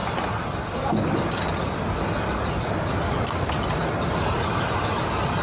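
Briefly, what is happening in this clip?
Steady background rumble and hiss, with a few light clicks and taps from handling a bundle of wire leads with metal ring terminals.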